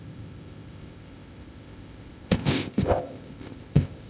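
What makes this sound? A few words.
clicks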